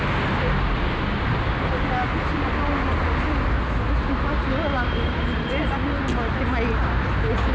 Central Area, Cluj-Napoca, Rumänien - Cluj, taxi stand, street traffic and passengers
On the street at a taxi stand. The sounds of passing by traffic, parking and going taxi's and passengers walking and talking.
international city scapes - topographic field recordings and social ambiences
17 November 2012, 13:00